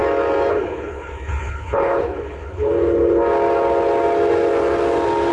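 Multi-note locomotive air horn sounding a chord in three blasts: one cutting off under a second in, a brief toot at about two seconds, then a long blast held for nearly three seconds, over a steady low rumble.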